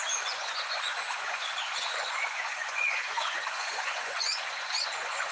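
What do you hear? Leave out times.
Small aviary birds chirping and whistling at scattered moments over a steady hiss.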